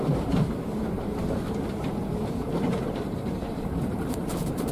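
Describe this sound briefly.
Inside a Scania K360 coach moving slowly over a broken, potholed road: the diesel engine runs low and steady under a constant rumble and rattle from the body and fittings, with a few sharper knocks as the wheels drop into holes.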